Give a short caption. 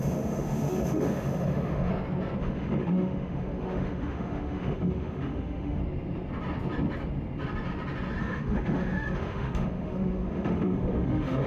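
Train wheels running on curving track.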